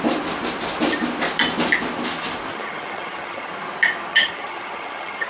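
Metal fork clinking against a ceramic plate: a few sharp clinks, two of them close together about three and a half seconds in, over a soft rhythmic sound that stops about two and a half seconds in.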